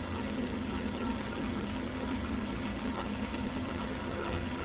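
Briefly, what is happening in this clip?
Countertop blender motor running at a steady speed, puréeing a watery chili-and-garlic marinade until smooth.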